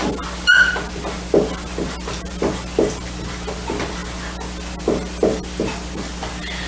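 Dry-erase marker writing on a whiteboard: a series of short strokes, with one sharp high squeak of the marker tip just under half a second in.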